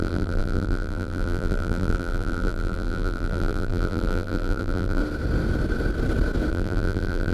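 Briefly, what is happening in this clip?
Flexwing microlight's engine and propeller running at low power through the final approach, touchdown and landing roll, with heavy wind noise on the open-cockpit microphone.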